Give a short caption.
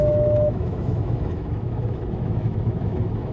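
Automatic car wash heard from inside the car: the rotating brushes and machinery running over the car.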